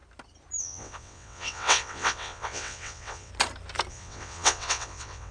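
Footsteps approaching, then irregular knocks and clicks of a wooden field gate being handled, unlatched and pushed open. A brief high chirp sounds about half a second in.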